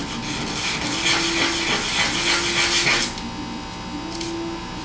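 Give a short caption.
Small laser-cut wooden parts rubbed back and forth by hand on a sheet of sandpaper: a scratchy rasping in two spells of strokes.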